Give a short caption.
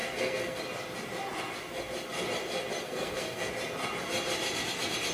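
Film soundtrack played back from a screen and picked up in the room: rhythmic metallic rasping of a hacksaw worked back and forth against a steel chain.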